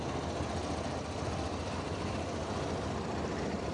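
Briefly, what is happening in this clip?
Diesel locomotive engine idling close by: a loud, steady engine noise with a few held tones and no change in pace.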